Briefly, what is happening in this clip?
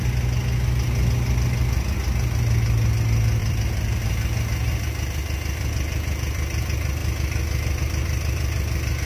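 Heavy diesel machinery engine running steadily.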